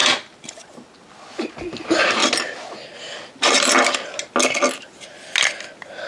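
Plastic Lego bricks being handled and pressed together: several short clicks and clatters with quiet gaps between.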